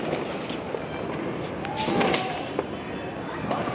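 Fireworks and firecrackers going off: a dense run of distant crackling with several sharper bangs, the loudest about two seconds in.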